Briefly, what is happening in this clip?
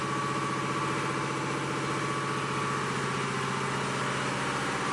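Ship's engine-room machinery running: a loud, steady drone with an even high whine on top.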